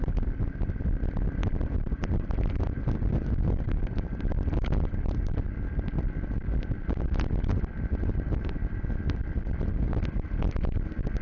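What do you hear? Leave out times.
Onboard sound of a racing minibike running at speed: its engine note buried under loud wind buffeting on the camera's microphone, with frequent sharp knocks and rattles.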